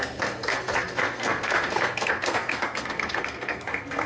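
A small crowd applauding by hand. Dense clapping starts at once, is thickest in the first couple of seconds and thins out near the end.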